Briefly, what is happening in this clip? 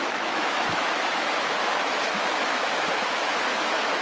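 Steady rush of running water from a small stream.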